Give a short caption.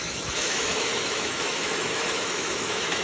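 Vacuum cleaner running steadily while its hose nozzle sucks spotted lanternflies off tree bark, a constant motor whine and rush of air that grows brighter and hissier a couple of times as the nozzle moves over the trunk.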